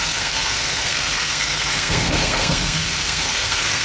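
Tofu cubes frying in a pan, sizzling steadily while a spatula stirs and turns them. The tofu is still boiling in the water it has released rather than searing.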